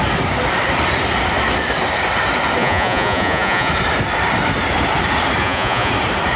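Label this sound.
freight train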